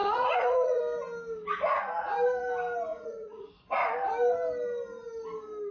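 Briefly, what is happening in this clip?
A small dog howling along with a man: four long howls, each sliding down in pitch.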